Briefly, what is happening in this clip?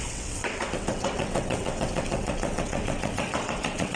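Chef's knife rapidly slicing carrots on a plastic cutting board.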